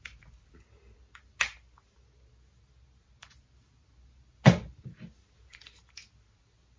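Handling noises as leave-in hair milk is dispensed and worked between the hands: a sharp click about one and a half seconds in, then a louder thump near the middle followed by a few softer knocks and rustles.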